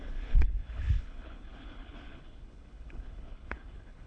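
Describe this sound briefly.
Skis hissing and scraping over packed snow, with wind rumbling on the camera's microphone as the skier descends.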